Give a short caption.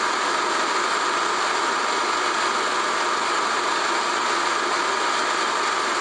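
Film projector running steadily: an even mechanical whirr and rattle of the motor and film transport that does not change.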